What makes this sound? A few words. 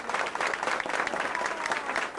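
crowd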